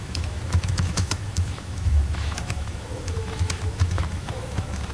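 Computer keyboard keys clicking at an irregular pace as a short command is typed, over a faint low hum.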